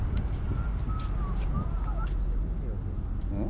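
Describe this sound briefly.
A herd of Deccani sheep moving along a road: scattered sharp clicks over a steady low rumble.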